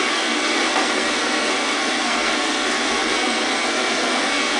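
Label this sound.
noise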